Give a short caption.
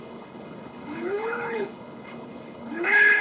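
Domestic cat meowing: four arching meows.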